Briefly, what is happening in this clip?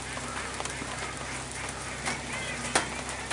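Waterfowl calling in three runs of quick repeated notes.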